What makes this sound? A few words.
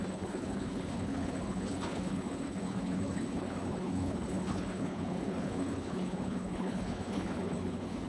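factory machine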